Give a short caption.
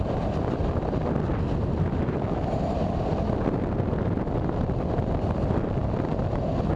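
Airflow rushing over the microphone of a camera mounted on a gliding RC sailplane: a steady low rumbling rush, with a higher rush that swells and fades several times.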